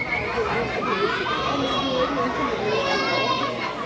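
A crowd of young children chattering and calling out over one another, many high voices at once with no single clear speaker.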